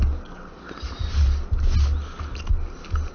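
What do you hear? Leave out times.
A person chewing a mouthful of noodles close to the microphone: soft, irregular low thumps with faint clicks.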